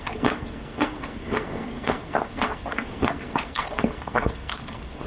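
Close-miked biting and chewing of a crunchy-coated strawberry ice cream bar: irregular crisp crackles and snaps, several a second.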